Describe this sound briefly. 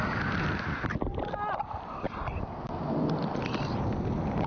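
Water splashing and churning close to the microphone, with scattered knocks and rubbing as the camera bumps against a vinyl inflatable ring float.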